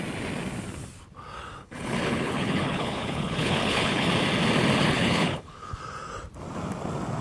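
A person blowing steadily on a smouldering cramp ball fungus to fan the ember and spread it to a second piece. There are three long breaths of rushing air with short pauses between them; the middle breath is the longest and loudest.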